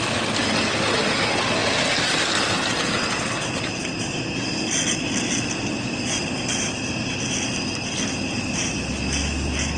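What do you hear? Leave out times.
Live-steam Forney model locomotive running on its track: a steady hiss of steam with light mechanical rattling.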